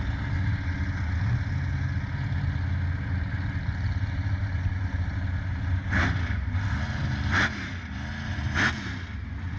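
Big mega truck engines idling with a steady low rumble at the start line, with three short bursts of revving about 5.5, 7.2 and 8.5 seconds in.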